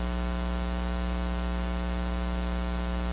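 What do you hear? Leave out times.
Steady electrical mains hum with a buzzy stack of even overtones, unchanging throughout, plus a faint thin high whine that comes in for two stretches. No speech is heard: the lecture's sound was not captured, leaving only hum from the recording chain.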